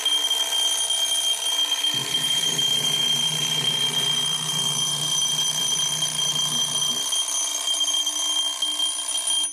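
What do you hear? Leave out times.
Bayard Mickey Mouse wind-up mechanical alarm clock ticking quietly and evenly.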